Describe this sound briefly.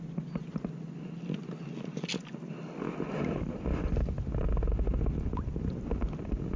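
Handling noise: scattered clicks and rustles from hands working among dry twigs and fishing gear.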